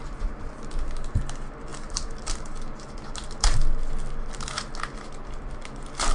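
Gold foil trading-card pack being torn open and crinkled by hand: a run of sharp crackles, with louder rips a little past halfway and again near the end.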